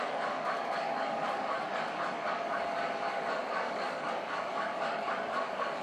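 O scale model steam locomotive, an MTH 4-6-4 New Haven Hudson, running with its onboard sound system giving a steady, rapid chuffing over the whir of its wheels on the track.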